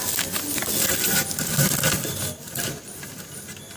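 Leaves and thin stalks crackling and rustling as hands press a layer of bhamburdi leaves down into a clay pot, with many small sharp crackles that thin out after about two and a half seconds.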